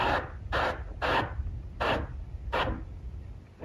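Airbrush spraying in five short hissing bursts, about half a second apart.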